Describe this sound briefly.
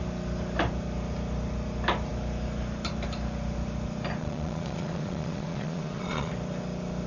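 A steady hum runs throughout, with scattered light metal clicks and taps, about seven in all, as a heavy steel spring-mount plate is handled and set in place against the truck frame.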